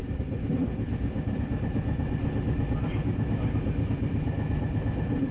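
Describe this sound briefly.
Running noise of an RER B electric train at speed, heard from inside the carriage: a steady low rumble of wheels on the rails, with a few sharp knocks along the way.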